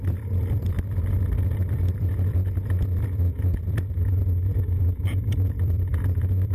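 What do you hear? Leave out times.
Steady low rumble of wind buffeting and road vibration picked up by a seat-post-mounted GoPro in its housing on a bicycle riding through city traffic.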